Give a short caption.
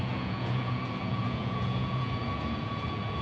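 Steady mechanical drone with a low hum that swells and fades slightly, and a constant high whine over it.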